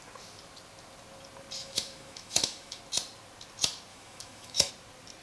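A series of about eight sharp, irregular clicks in the second half, over faint room tone.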